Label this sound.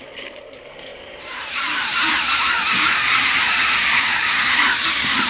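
drone motors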